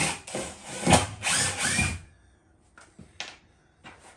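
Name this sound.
power drill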